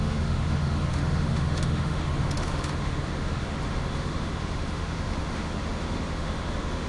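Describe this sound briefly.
Steady engine and road noise of a moving vehicle heard from inside its cab: a continuous low hum with a few faint ticks.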